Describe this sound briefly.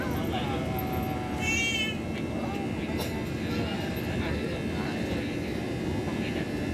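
Steady noise of a jet airliner's engines and rushing air heard inside the passenger cabin during the climb after takeoff.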